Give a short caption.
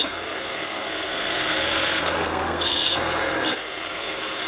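Metal lathe facing the web of a cast iron Durabar pulley with a carbide-insert tool: a steady cutting hiss with a high whine over the low hum of the lathe's motor. A few short, higher squeals come and go during the cut.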